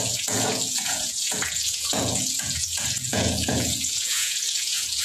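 An egg frying in hot oil in a pan: a steady loud sizzle with irregular spitting and crackling throughout.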